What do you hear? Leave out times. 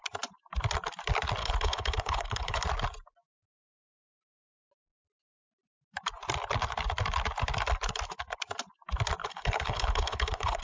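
Fast typing on a computer keyboard.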